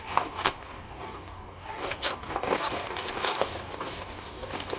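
Plastic wrapping rustling and crinkling as hands dig for and pull out a stitching project, with scattered light clicks and taps.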